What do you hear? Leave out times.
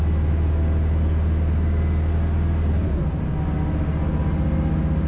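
Scania K230UB bus's 8.9-litre DC9 diesel engine and ZF Ecomat 6HP502C six-speed automatic heard from inside the cabin, pulling as the bus gathers speed. The engine note rises slowly.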